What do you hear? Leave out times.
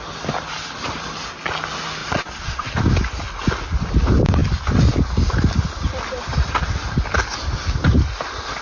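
Hiking footsteps on a dry dirt and rocky trail, an uneven run of soft crunches and scuffs.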